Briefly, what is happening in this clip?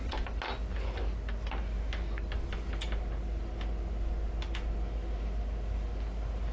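Irregular light clicks and taps of plastic and metal parts being handled as the Ender 3 3D printer's front display unit is picked up and set against the frame.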